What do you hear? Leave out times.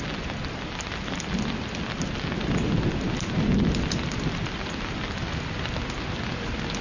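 Steady rain with rolls of thunder.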